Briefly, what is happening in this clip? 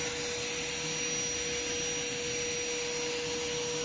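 Powertuff PT-35L 2000 W wet and dry vacuum cleaner running as a blower, its hose fitted to the outlet. The motor gives a loud, steady whine over rushing air.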